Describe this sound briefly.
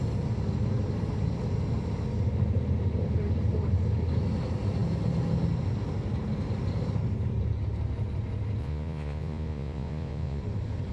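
Caterpillar C13 inline-six diesel engine of a NABI 40-foot transit bus running while the bus is under way, heard from the rear seats inside the cabin as a steady low rumble.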